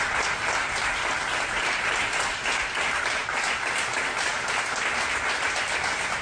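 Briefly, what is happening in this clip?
Audience applauding.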